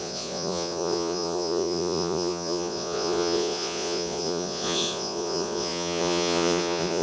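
Bees buzzing in a steady, wavering hum, disturbed in their nest in a tree hollow as a hand pulls the comb out. A cricket chirps in an even, fast pulse behind them until about five and a half seconds in.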